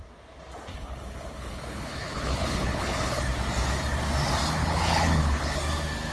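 CrossCountry diesel passenger train running through the station at speed: a low engine drone with rushing wheel and air noise builds from about half a second in, peaks shortly before the end, then begins to fade.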